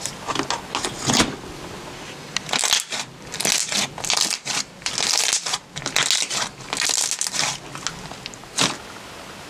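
Thick slime being pressed and kneaded by hand, making sticky squishing sounds in irregular clusters of small clicks and pops; it goes quiet about eight and a half seconds in.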